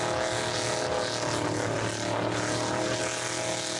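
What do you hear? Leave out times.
Mud trucks' engines running hard at high revs, pitch rising and falling with the throttle, as they plow through a mud hole with their tires throwing up mud and water.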